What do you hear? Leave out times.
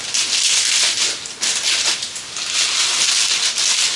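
Plastic wrapping being handled and pulled at where it is taped on, giving faint, irregular rustles and crinkles.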